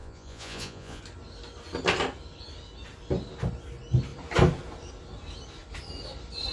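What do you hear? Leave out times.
Wooden knocks and clunks from a pine board being handled on a plank floor. A few separate knocks come first.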